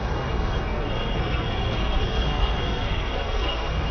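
Steady outdoor background noise with a low rumble, and from about a second in a thin, steady high-pitched tone above it.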